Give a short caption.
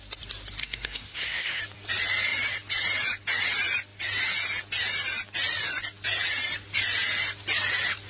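Recorded swiftlet lure call.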